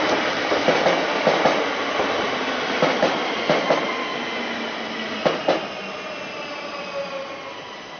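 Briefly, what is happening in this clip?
SNCB AM 08 (Siemens Desiro) electric multiple unit running past close by as it slows into the station: wheels clicking irregularly over rail joints and points, with an electric motor whine falling in pitch as it loses speed.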